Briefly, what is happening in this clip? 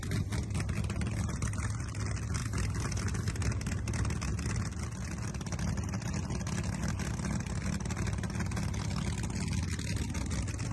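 Big-block V8 Pro Nitrous drag-race engines running loud and lumpy at the starting line.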